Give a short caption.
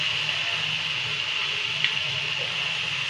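A metal spoon scrapes and clinks against the kadhai as the dried-fish bhaji is ladled into a bowl.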